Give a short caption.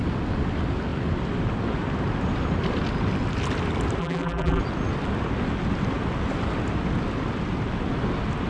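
Steady rush of churning, turbulent water, with wind buffeting the microphone.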